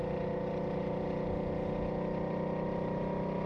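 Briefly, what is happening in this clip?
Detroit Diesel 12V-71 two-stroke V12 diesel of a Kenworth W900A pulling a 40 ft container, running under load.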